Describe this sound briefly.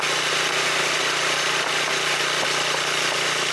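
Motorcycle engine running while riding.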